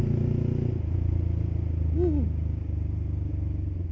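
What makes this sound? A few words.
motorcycle exhaust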